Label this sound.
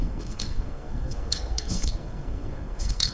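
spray can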